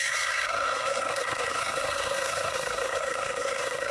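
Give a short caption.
DeWalt scroll saw running. It comes on quietly.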